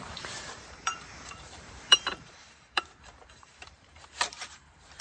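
Light metallic clinks and taps, about half a dozen, the loudest about two seconds in. A steel box wrench is being fitted and knocked against the blade-mount nut and gearhead of a Stihl FS 560 C-EM brushcutter to take off its old metal grass blade.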